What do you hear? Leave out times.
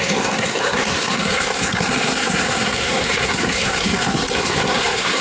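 Water running in a steady, unbroken rush at a fish pond.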